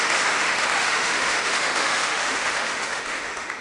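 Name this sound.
audience applause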